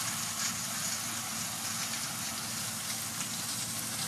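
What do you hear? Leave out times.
John Deere 6620 combine harvesting corn: a steady diesel engine drone under a broad hiss of crop going through the corn head.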